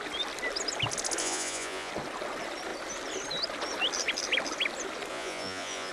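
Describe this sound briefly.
Running water, a steady rush like a stream, with songbirds chirping and calling over it in short chirps and trills.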